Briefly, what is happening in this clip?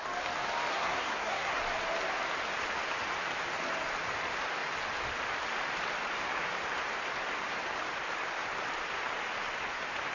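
Large concert audience applauding, a dense, steady clapping that begins as the orchestra's final chord stops and eases off slightly over the half minute.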